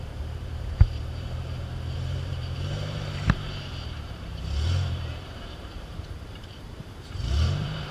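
Pickup truck engine running at low revs as the truck crawls up a steep rock slope, revving up briefly about four and a half seconds in and again about seven and a half seconds in. A few sharp knocks stand out over the engine.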